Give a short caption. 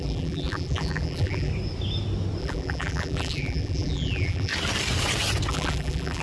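Garden ambience: a steady, high, pulsing insect trill with scattered short bird chirps.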